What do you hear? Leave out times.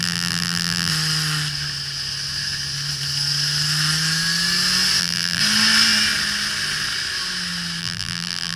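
Suzuki GSX-R1000 K5 inline-four engine under way on track, its pitch falling and rising again and again through corners and gear changes, with heavy wind rush over the microphone. The loudest stretch.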